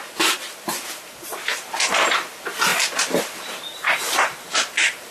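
Rustling and soft bumps of fabric floor cushions being lifted and stacked, a dozen or so short brushes and thuds scattered irregularly.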